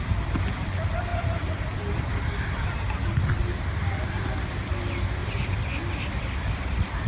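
Outdoor ambience of a low steady rumble with faint bird chirps, a few of them about two thirds of the way in.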